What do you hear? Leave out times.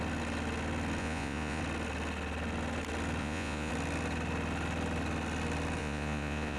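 Boat engine running steadily at a constant speed, a low even drone, with a few faint clicks.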